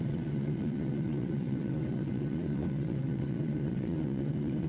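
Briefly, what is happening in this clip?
Steady, loud cabin noise of a Boeing 737 airliner climbing after takeoff: engines and rushing air heard from a window seat over the wing, with faint steady high whines.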